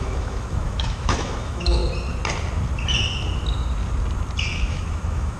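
Badminton play on a wooden sports-hall floor: two sharp racket hits on the shuttlecock about a second apart, and several short high squeaks of court shoes on the floor.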